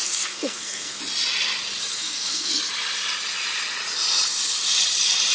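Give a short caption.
Pressure-washer water jet hissing as it sprays mud off the steel cage wheel and frame of a walk-behind tractor.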